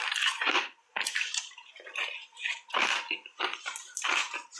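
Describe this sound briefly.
Close-miked crunching and chewing of refrozen block ice coated in matcha powder: a fast, irregular run of sharp, brittle crunches with brief pauses between bites.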